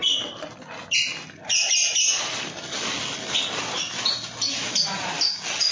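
Thin plastic bags crinkling and rustling as they are twisted and knotted shut, mixed with short high chirps repeated every second or so.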